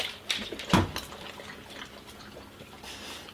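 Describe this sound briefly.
Siberian huskies licking wet homemade dog food off a spoon: scattered wet smacks and clicks.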